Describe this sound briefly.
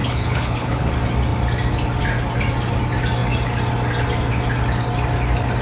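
Aquarium filter running: water trickling and dripping over a low steady hum.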